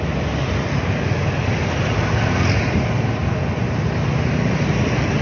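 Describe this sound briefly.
Steady road traffic noise: an even rumble of passing vehicles with wind on the microphone.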